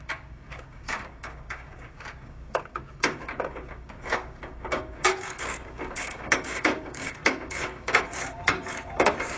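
Hand ratchet clicking as a bolt is driven into the vending machine's cooling-deck frame. The clicks are sparse at first, then come in a steady run of about two or three a second from about three seconds in.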